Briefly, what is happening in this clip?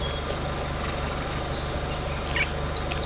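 Wild birds chirping and calling in the bush, many short quick calls, over a low steady hum.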